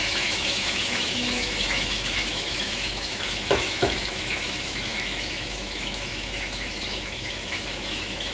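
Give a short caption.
Steady hiss of kitchen background with a few sharp clinks of kitchenware being handled.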